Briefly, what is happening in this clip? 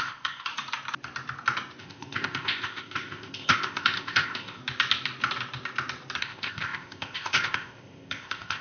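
Typing on a keyboard.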